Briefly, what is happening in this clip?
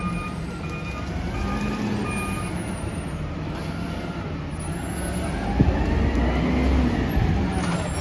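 Peterbilt 320 garbage truck with a compressed-natural-gas engine manoeuvring.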